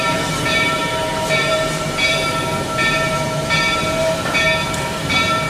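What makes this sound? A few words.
steam locomotive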